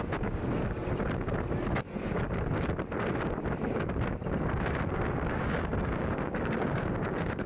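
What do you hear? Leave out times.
Wind buffeting a microphone held out of the window of a moving bus, a loud, steady rush with rapid gusty flutter, over the low rumble of the bus and its tyres on the road.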